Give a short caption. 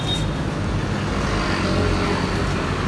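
A motor vehicle engine running with a steady low hum and a constant rushing noise over it.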